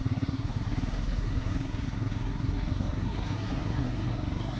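Honda Rancher 420 ATV's single-cylinder four-stroke engine running at low, steady revs with an even throb.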